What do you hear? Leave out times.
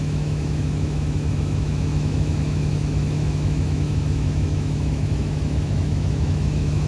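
Light aircraft's piston engine and propeller running steadily at cruise power, heard from on board the plane.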